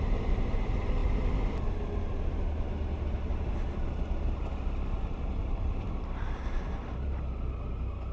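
Triumph Tiger Sport motorcycle's three-cylinder engine running on the move, with a steady low rumble of wind and road noise; it goes a little quieter about six and a half seconds in as the bike slows for a junction.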